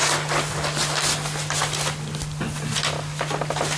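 Large flipchart paper sheets rustling as pages are lifted and flipped over, in a series of short rustles.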